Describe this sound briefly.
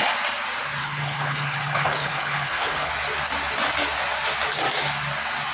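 Twisted plastic rope being handled and pulled while it is knotted by hand: a few short rustling scrapes and knocks.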